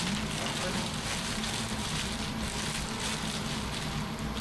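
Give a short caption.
Busy shop-kitchen background: a steady crackling hiss with a low hum under it, and faint voices.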